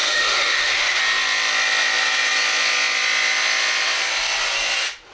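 Power tool running steadily at the workbench, then cutting off abruptly about five seconds in, with a brief knock just before the end.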